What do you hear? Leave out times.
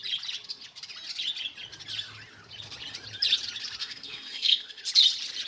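A flock of budgerigars chattering and warbling together.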